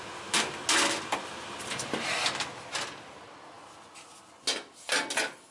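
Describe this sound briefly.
York gas furnace's blower fan running steadily without heat, the furnace locked out on an open high-limit switch, while its sheet-metal access door is pulled off and handled with a string of sharp metal clanks and rattles.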